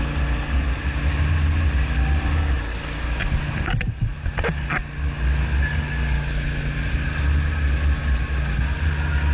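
Wakesurf boat's engine droning steadily under the rush of wake water and wind on the microphone, with a few sharp knocks about three and a half to four and a half seconds in.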